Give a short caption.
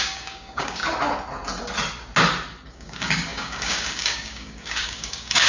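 Knife and small metal tools scraping and tapping on a stainless steel tray and on hard dalgona candy, with a few sharp knocks.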